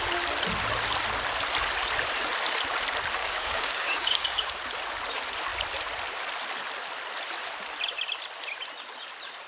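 Muddy river water flowing and rippling, a steady hiss of running water that fades toward the end. A few brief high chirps sound over it about four seconds in, and three longer high notes come around seven seconds.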